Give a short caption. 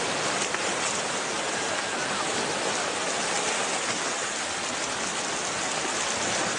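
Water surface churned by a dense school of mullet: a steady hiss of countless small splashes, like heavy rain on water.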